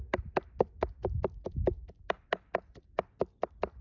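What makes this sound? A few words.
knife chopping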